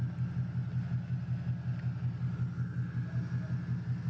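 Ford Mustang GT's 5.0 V8 idling with the hood up, a steady low drone that pulses evenly several times a second.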